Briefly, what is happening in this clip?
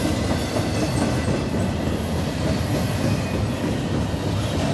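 Double-stack intermodal freight train rolling past at close range: a steady rumble of steel wheels on rail.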